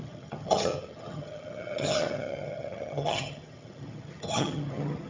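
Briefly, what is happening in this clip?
Objects being scraped and rubbed in a free improvisation.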